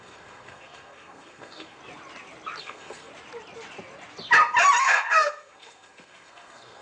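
Aussie Game rooster crowing once, loud and about a second long, a little past the middle, after a few softer short calls. A steady tone starts just before the end.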